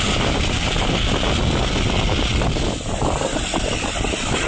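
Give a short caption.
Jet airliner engines heard as a steady, broad rumble while a twin-engine Boeing 737 climbs away after takeoff.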